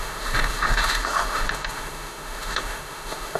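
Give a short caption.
Cube Stereo Hybrid 160 electric mountain bike ridden fast along a dirt singletrack: an uneven rumble and rattle of tyres and frame on the trail.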